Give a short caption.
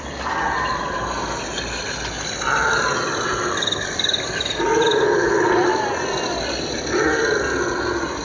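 Recorded dinosaur roars and growls played from an outdoor loudspeaker beside the path: four drawn-out calls.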